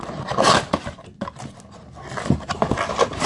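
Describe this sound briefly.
Plastic shrink wrap crinkling and tearing as it is stripped off a cardboard trading-card blaster box, with rustling as the box is opened.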